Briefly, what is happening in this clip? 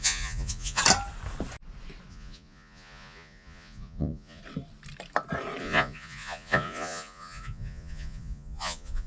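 Steel ladle clinking and scraping against stainless steel plates and a cooking pan as rice and chicken curry are served. Scattered sharp knocks.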